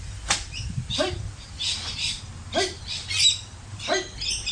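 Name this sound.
animal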